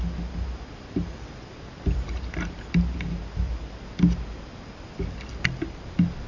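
Young gull drinking from a plastic bowl of water: irregular sloshing and splashing as it dips its beak in, with a few sharp taps of beak on the plastic, the sharpest about five and a half seconds in.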